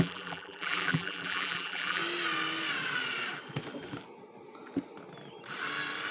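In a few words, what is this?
drill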